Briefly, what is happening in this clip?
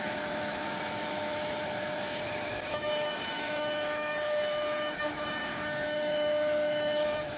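CNC router spindle whining steadily at a high pitch as its bit cuts a relief pattern into a wooden panel, with a hiss of cutting.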